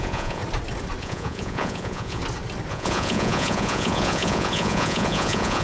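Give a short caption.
Christoph & Unmack horizontal single-cylinder stationary engine on a portable band saw running with an even, regular beat.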